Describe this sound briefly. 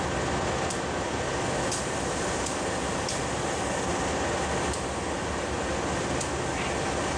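Diesel-electric freight locomotive running slowly past at close range, its engine giving a steady drone.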